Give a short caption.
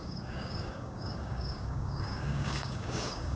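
Wind rumbling on the microphone.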